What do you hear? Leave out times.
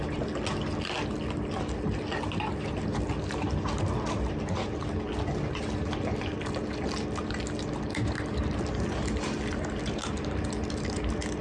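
Mastiff chewing raw chicken: wet smacking and licking broken by irregular sharp crunches, over a steady low hum.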